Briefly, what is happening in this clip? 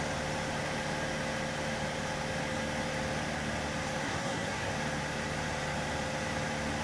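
Cessna 152's four-cylinder Lycoming engine and propeller drone steadily, heard from inside the cockpit together with the rush of air over the airframe.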